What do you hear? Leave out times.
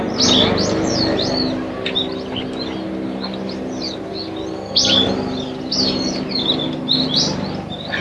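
Small birds chirping and twittering, many short, high calls scattered throughout, heard faintly over a low steady hum.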